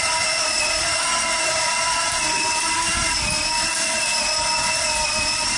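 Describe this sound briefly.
Child's battery-powered ride-on toy motorcycle running with a steady high whine of several pitches that wavers slightly.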